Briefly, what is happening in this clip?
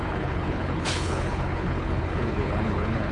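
Crane truck's engine running steadily while its crane lifts a log.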